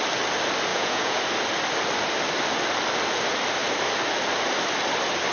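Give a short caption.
Shallow river water running over rocks in a riffle, making a steady rush of water.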